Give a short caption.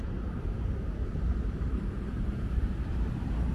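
Outdoor traffic noise from a road alongside, under a steady low rumble of wind on the microphone.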